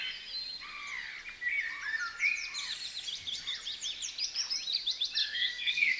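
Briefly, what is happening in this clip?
Several songbirds singing at once in an overlapping dawn-chorus-like mix of varied phrases, trills and sliding whistles.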